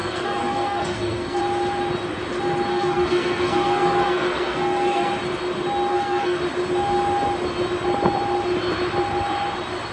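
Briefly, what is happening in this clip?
Boeing 767-300 airliner giving a steady jet whine as it is pushed back, over a low hum.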